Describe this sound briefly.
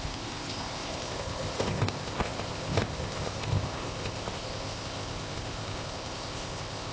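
Subaru Legacy B4 2.0GT spec.B's turbocharged EJ20 flat-four engine idling steadily.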